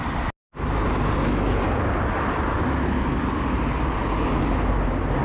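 Road traffic: cars driving past on a suburban road, a steady rush of tyres and engines. The sound cuts out completely for a moment about half a second in.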